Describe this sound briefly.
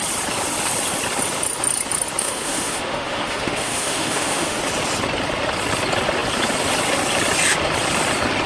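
Wood lathe running, its electric motor humming steadily, while a hand tool cuts the spinning wooden spindle.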